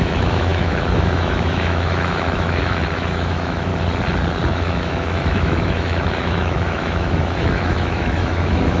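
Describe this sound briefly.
Moving diesel train heard from an open carriage window: a steady engine drone over running and wind noise.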